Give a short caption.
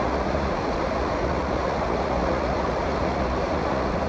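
Steady rush of flowing river water, an even noise that holds without change.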